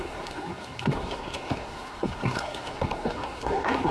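Kayak paddle strokes and water splashing as a kayak glides in against a wooden dock, with a cluster of sharp knocks near the end as the paddle and hull meet the dock.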